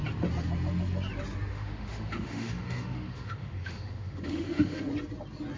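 Two-month-old Aseel chickens giving short, scattered peeps and soft clucks, over a steady low background rumble. A single sharp tap sounds about four and a half seconds in.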